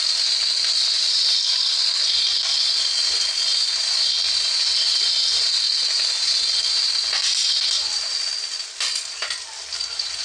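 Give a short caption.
Chopped shallots and garlic sizzling in hot oil in a nonstick wok, stirred and scraped with a spatula.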